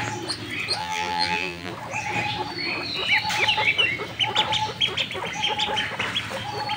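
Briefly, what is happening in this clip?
A group of ducklings peeping constantly with many short, high calls.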